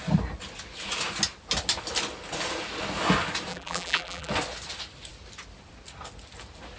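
Irregular scrapes, scuffs and knocks of a person climbing among rocks and a wooden pole in a narrow rock crevice, with a few brief low sounds among them.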